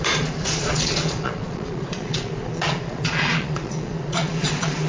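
Scattered light clicks and rustles of cables and connectors being handled and plugged into a small video encoder, over a low steady hum.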